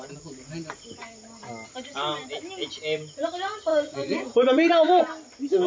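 Steady high chirring of crickets throughout, with people's voices talking over it, loudest a little before the end.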